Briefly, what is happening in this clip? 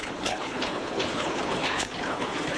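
An old wooden rail car clattering along its track, heard from on board.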